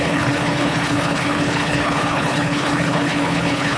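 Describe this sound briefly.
The heavy engine of a tracked BZI Xtreme telehandler runs steadily. A reversing alarm beeps on and off through stretches of it as the machine moves on the trailer.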